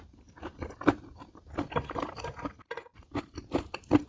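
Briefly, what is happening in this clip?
A person eating: chewing and crunching food in uneven bursts of small crackling clicks.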